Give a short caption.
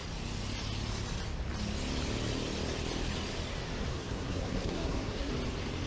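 A car running close by on a street, its engine pitch showing over a steady hiss of outdoor traffic noise.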